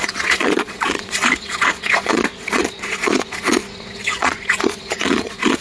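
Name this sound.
ice chewing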